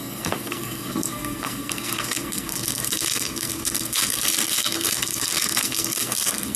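Foil wrapper of a Topps Chrome baseball card pack being torn open and crinkled by hand: a few light clicks at first, then dense crinkling from about two and a half seconds in until shortly before the end.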